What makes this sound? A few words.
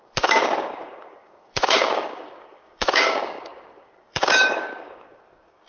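pistol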